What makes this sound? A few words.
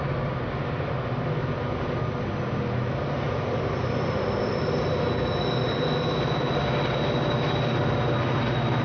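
diesel locomotive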